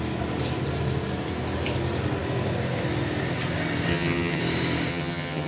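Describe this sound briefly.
Cats eating from plastic plates, with faint wet chewing clicks over a steady low background rumble.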